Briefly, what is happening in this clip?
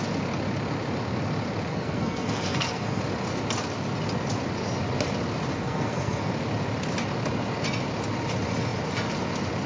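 Vehicle engine idling with a steady low hum.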